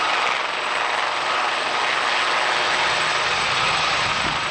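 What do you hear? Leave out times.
Army Air Corps helicopters, a Westland Lynx AH1 and Aerospatiale Gazelles, flying low: a steady turbine whine over the rotor and engine noise.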